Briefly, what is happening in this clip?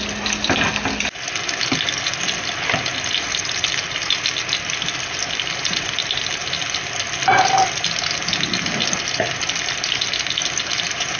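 Ground-meat patties sizzling in hot oil in a frying pan.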